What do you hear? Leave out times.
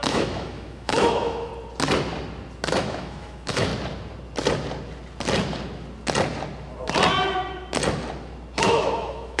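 An honor guard color team marching in step on a wooden stage.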